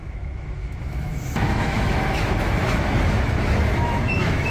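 Passenger train running at speed, heard from inside the coach: a steady low rumble of wheels on the rails that turns sharply louder and harsher about one and a half seconds in.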